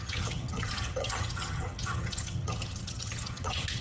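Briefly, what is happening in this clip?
Hands squishing and kneading raw chicken pieces in a thick yogurt-and-spice marinade in a glass bowl: irregular wet squelches and clicks.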